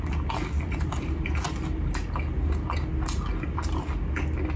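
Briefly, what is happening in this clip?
Close-up eating sounds of a man biting and chewing a toasted chopped cheese sandwich.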